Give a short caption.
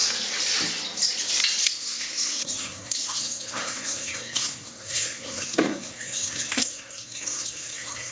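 Tap water running into a bathroom sink, with repeated splashes as a man washes his face.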